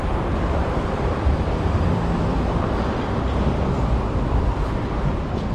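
Steady low rumble of city street traffic.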